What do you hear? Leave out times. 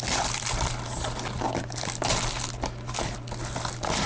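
Foil trading-card pack wrappers crinkling and tearing as packs are handled and opened, in irregular crackles throughout. A steady low hum runs underneath.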